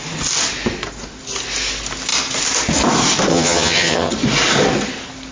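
Cardboard shipping box being handled and shifted: several short bursts of rustling and scraping cardboard.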